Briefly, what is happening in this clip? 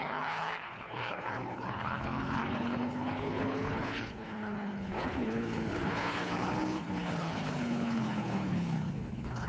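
Open-cockpit race car's engine accelerating hard up a mountain road. Its pitch rises in repeated sweeps and drops at each gear change.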